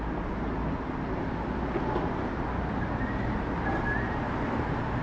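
Steady city street traffic noise, with a faint high thin whine about three to four seconds in.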